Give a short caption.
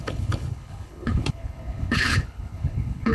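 A run of quick clicks.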